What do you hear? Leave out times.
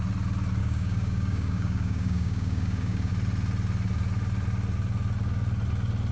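BMW R1250 GS Adventure's 1254 cc boxer twin idling steadily in neutral, a low even engine note with no revving.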